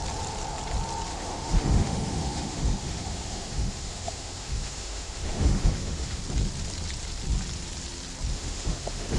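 Steady rain with low rumbles of thunder swelling up a few times, about 1.5, 5.5 and 8.5 seconds in.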